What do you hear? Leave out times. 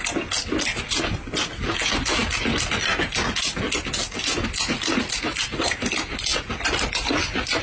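Two people eating close to the microphone: chewing, slurping and lip-smacking in many short, irregular sounds, with occasional clicks of chopsticks and dishes.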